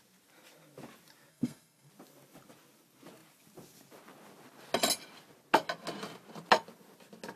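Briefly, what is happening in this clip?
Irregular clinks, knocks and clatter of objects being handled.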